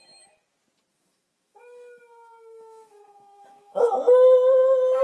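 Scottish terrier howling: a faint, long, steady howl, then about four seconds in a loud, long howl that holds one pitch.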